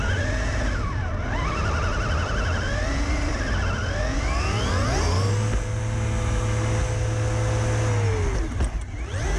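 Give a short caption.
RC crawler's motor and gears whining at a steady high pitch as it runs flat out on tarmac, with tyre noise underneath.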